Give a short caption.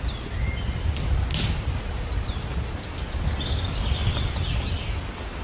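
Spruce-forest ambience: small birds chirping in quick, high, repeated notes over a low rumble, with footsteps on moss.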